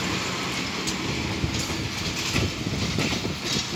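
Sagordari Express passenger coaches of Bangladesh Railway rolling past on the next track as the train departs: a steady rumble of steel wheels on rail, with irregular clacking as the wheels cross the rail joints.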